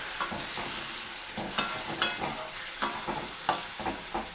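Metal spatula stirring and scraping a metal pan of masala freshly thinned with water, the liquid sizzling and bubbling in the hot oil. Every second or so there is a sharp scrape of the spatula against the pan.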